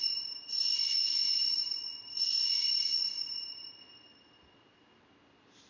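Altar (sanctus) bell rung three times at the elevation of the host, each stroke a bright, high ringing that fades away; the last dies out about three and a half seconds in.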